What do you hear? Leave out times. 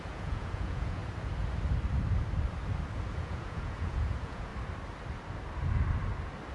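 Wind blowing on the microphone.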